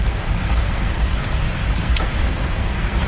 Maribor, Pekre, Pekrska gorca - rain shower at Pekrska chapel
Pekrska gorca is a small chapel on a hill with a nice view over Maribor. the hum of the city can be heard everywhere here, the hills around town seem to reflect the noise of the city. suddenly it started to rain.
(SD702 DPA4060)